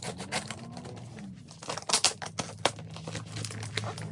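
Plastic courier mailer bag being cut open and peeled off a cardboard box: crinkling and tearing plastic, with sharp crackles, loudest about two seconds in.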